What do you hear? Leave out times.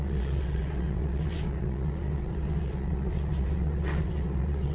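Steady low room hum, with scattered sharp clicks and light knocks from a camera stabiliser rig being handled and adjusted, bunched in a few short clusters.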